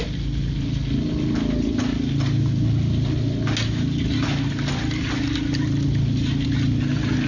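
A spoon stirring a meat stew in a large metal cooking pot, with scattered clinks and scrapes against the pot, over a steady low hum.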